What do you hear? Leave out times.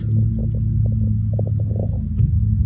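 A puppy's light ticks and taps as it plays with its toys and its claws click on a hard laminate floor.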